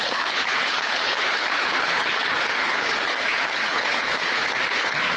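Audience applauding, many hands clapping at once, tailing off at the end.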